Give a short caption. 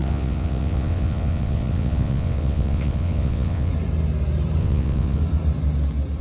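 Diesel engine of heavy construction machinery running steadily, its engine speed shifting at times.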